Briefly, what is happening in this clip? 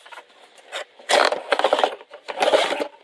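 Cardboard box being opened and the Gearwrench plastic plier rack being slid and scraped out of it.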